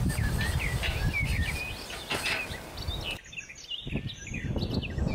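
Small birds chirping and twittering repeatedly, short high calls, over a low rumble of outdoor noise.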